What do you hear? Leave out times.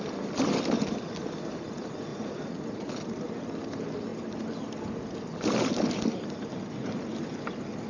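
Riding noise from a moving bicycle.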